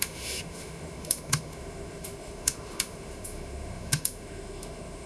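A few light, sharp clicks, singly and in close pairs, from handling the radio and amplifier controls, over a faint steady hum.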